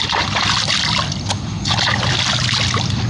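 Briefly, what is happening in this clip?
Hands splashing and scooping in shallow pond water: irregular splashes with trickling between them, hand-fishing for climbing perch.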